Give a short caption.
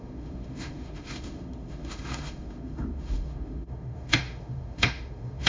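Kitchen knife slicing a cucumber on a wooden cutting board.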